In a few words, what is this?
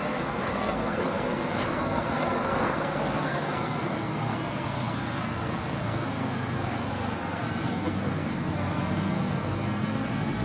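ambience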